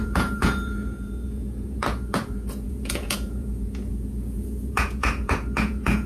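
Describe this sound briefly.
Metal tools and engine parts clinking and tapping on a workbench: scattered sharp knocks, each with a brief metallic ring, coming in small clusters.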